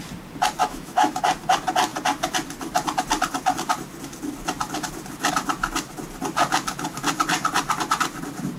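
Wooden stylus scratching the black coating off a scratch-art paper page in quick, short strokes, in several runs with brief pauses between them. The strokes stop about a second before the end.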